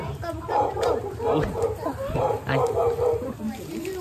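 Wordless, excited vocal sounds and laughter from a young man who cannot speak, with other voices around.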